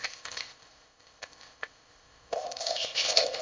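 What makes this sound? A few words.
pouring water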